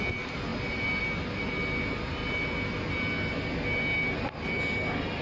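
Triple-twist pair twisting machine for LAN cable running at speed behind its perforated steel guard: a loud, steady mechanical rush with a thin high whine that comes and goes.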